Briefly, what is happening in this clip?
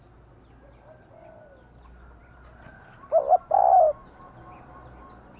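Female spotted dove cooing.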